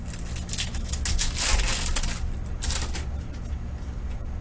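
Foil wrapper of a trading-card pack crinkling and rustling in the hands as the pack is opened and the cards taken out, in three bursts, the loudest a little under two seconds in. A steady low hum runs beneath.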